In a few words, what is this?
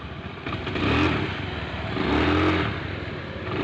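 scooter engine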